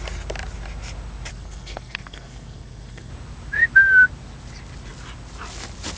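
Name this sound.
whistle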